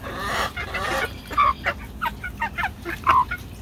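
A flock of chickens clucking as they feed: a run of short clucks, with two louder calls about one and a half and three and a quarter seconds in.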